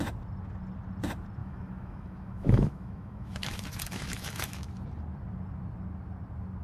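Three light footsteps about a second apart, then a heavier thump about two and a half seconds in as a man sits down on a bed; this thump is the loudest sound. Paper rustles for about a second after it, over a steady low hum.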